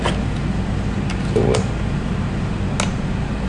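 Light clicks of a plastic ID-card tray being handled and brought up to the front feed slot of an Epson L805 printer, the sharpest click about three seconds in, over a steady low hum.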